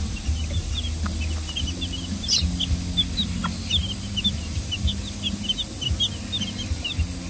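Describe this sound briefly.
A brood of two-day-old chicks peeping without pause in quick short high chirps, with a barred hen clucking now and then.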